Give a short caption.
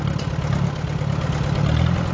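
1940 Allis-Chalmers B tractor engine running steadily while the tractor is driven.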